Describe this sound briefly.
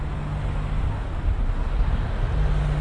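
Street traffic: car engines running along a road in a steady wash of traffic noise, with a low engine hum that comes and goes.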